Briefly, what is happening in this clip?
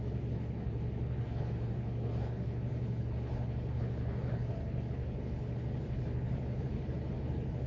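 Steady drone of a vehicle's engine and tyres while driving along a road at a constant speed, with a faint thin high whine drifting slowly up and down in pitch.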